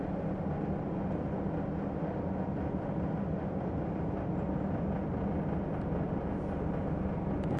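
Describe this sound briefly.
A 2001 Gillig Phantom transit bus's Detroit Diesel Series 50 engine running steadily under way, its pitch shifting as it drives, with a faint high whine that rises and falls a couple of times.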